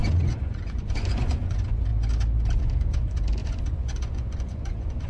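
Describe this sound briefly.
Bus engine and road noise heard from inside the upper deck of a double-decker bus: a steady low rumble.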